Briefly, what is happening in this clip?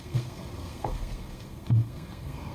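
Handling clatter of a lithium-ion battery module being worked loose and slid out of its aluminium case.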